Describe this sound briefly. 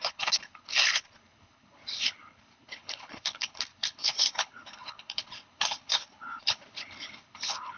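Scissors snipping paper and card in short, irregular cuts, with paper rustling and rubbing as it is handled.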